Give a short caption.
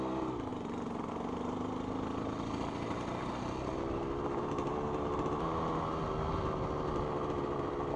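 A 1987 Suzuki RM125's single-cylinder two-stroke engine running under way as the bike is ridden, its pitch rising and falling with the throttle.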